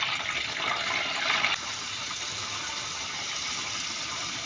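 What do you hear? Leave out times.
Hot oil sizzling in a wok as food fries.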